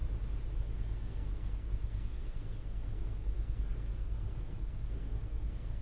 dortmund, reinoldi church, main church hall - dortmund, reinoldi kirche, church hall
inside the church hall in the early afternoon. silent movemnts of visitors inside - outside the traffic of the shopping mall
soundmap nrw - social ambiences and topographic field recordings
reinoldi kirche, ostenhellweg